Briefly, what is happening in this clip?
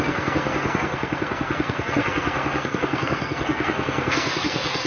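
Single-cylinder diesel engine of a trailer-mounted circular sawmill running steadily at working speed, driving the saw blade as it cuts through coconut trunk.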